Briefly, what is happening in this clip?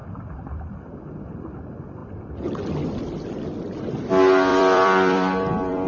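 Muffled rumbling sea noise.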